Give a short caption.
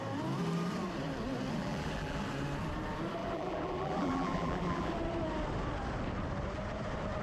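Pro Boat Blackjack 42 RC catamaran's brushless motor whining at speed over rushing water and spray, heard from on board.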